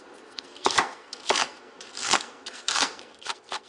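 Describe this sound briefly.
Rustling of disposable gloves being pulled on.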